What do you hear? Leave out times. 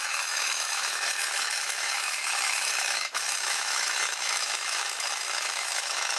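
3D-printed plastic clockwork motor: a few clicks of the ratchet as its key is turned.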